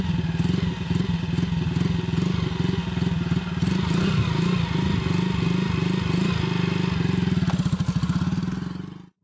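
Honda CG Titan motorcycle's single-cylinder four-stroke engine running at a steady, even putter as a beginner rider tries to pull away from a standstill; the bike starts moving near the end, and the sound cuts off abruptly.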